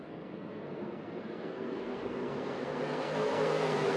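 A pack of dirt-track sportsman modifieds with GM 602 crate V8 engines racing under throttle, the massed engine noise growing steadily louder.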